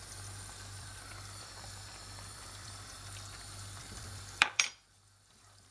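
Tomato and olive sauce sizzling and bubbling in a frying pan, freshly loosened with pasta cooking water, as it is stirred. About four and a half seconds in come two sharp knocks, the loudest sounds here, and after them it goes much quieter.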